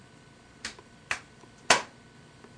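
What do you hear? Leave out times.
A series of about eight sharp, separate clicks or taps at uneven intervals, over quiet room tone.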